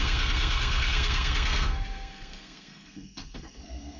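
A 6.7 Cummins inline-six diesel cranking on its starter in rapid, even pulses without catching, then the cranking cuts off about two seconds in. The owner puts the no-start down to the truck being out of fuel. A click and a faint steady tone follow near the end.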